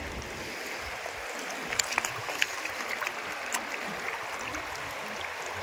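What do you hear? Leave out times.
Steady rush of river water flowing over rocks.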